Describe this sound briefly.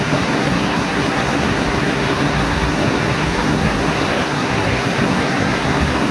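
Steady rushing of the Brooks River's white water at Brooks Falls, an even, unbroken wash of water noise.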